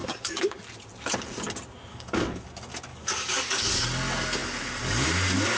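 A few sharp knocks and clicks, then a car engine starts about three and a half seconds in and revs up, its pitch rising and staying up.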